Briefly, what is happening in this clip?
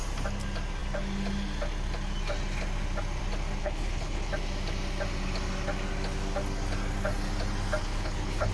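DAF XF 530's PACCAR MX-13 six-cylinder diesel idling, heard inside the cab as a steady low hum.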